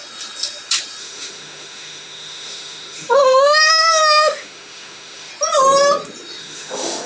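A Siamese cat meows twice, a long call of over a second and then a shorter one, calling for its owner. A few faint clicks come before the calls.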